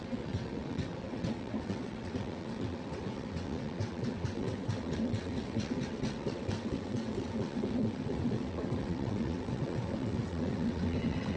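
Passenger train running, heard through an open coach door: a steady rumble with the clickety-clack of wheels over rail joints and points, the clicks coming thick and fast in the middle. A high wheel squeal starts near the end.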